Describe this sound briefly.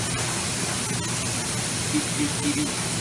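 Beef, vegetables and eggs sizzling on a large flat-top griddle, a steady hiss, with a few faint clicks of metal spatulas against the steel.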